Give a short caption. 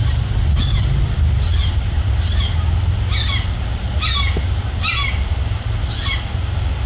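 A bird calling.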